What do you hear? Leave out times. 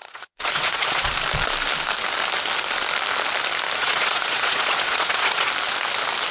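Heavy rain pounding on the fabric roof and walls of a hunting ground blind: a steady hiss with occasional sharper drop hits.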